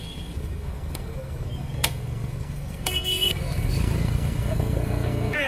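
A motor vehicle's engine running close by, its rumble growing louder in the second half and cutting off just before the end, with a short horn beep about three seconds in. Two sharp knocks sound in the first half.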